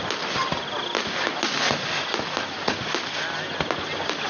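Fireworks display: aerial shells bursting in an irregular barrage of sharp bangs, about three a second.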